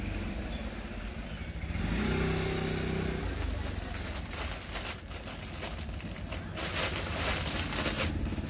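Clear plastic packaging bag rustling and crinkling as a set of clothes is handled and pulled out of it, ending in a loud thump. A steady low rumble runs underneath.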